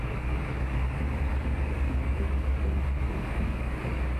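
Bulk cement tanker unloading pneumatically: a steady, loud rush of compressed air and cement powder through the discharge pipes, over the low, even hum of the air compressor running.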